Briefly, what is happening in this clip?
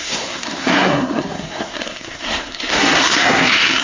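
Large porous sponges squeezed and kneaded by hand in a basin of foamy laundry-detergent water: wet squelching with crackling foam and dripping, splashing water, coming in irregular squeezes.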